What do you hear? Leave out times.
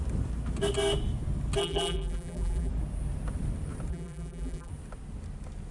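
Low road and engine rumble heard from inside a moving car's cabin.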